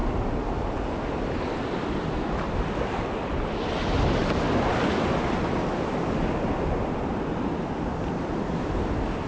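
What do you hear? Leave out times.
Ocean surf washing and breaking close around the microphone in shallow water, with wind noise on the microphone.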